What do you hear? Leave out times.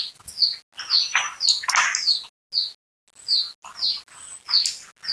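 A small bird calling over and over.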